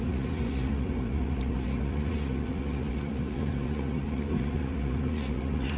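Steady mechanical hum with a constant low tone, like a running room appliance, under faint chewing and a few light clicks of a fork against a plastic cup.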